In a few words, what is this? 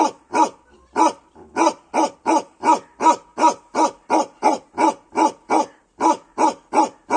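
dog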